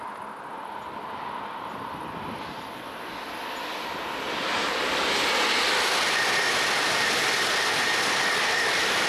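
Eurostar high-speed electric train approaching and passing at speed: a rushing noise that grows louder about four and a half seconds in and holds with a steady high whine, then falls away sharply near the end as the last coaches go by.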